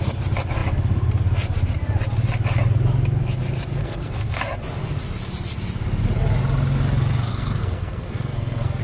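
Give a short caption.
Serrated bread knife sawing through loaves of soft white bread on a wooden board, a long run of short scraping strokes.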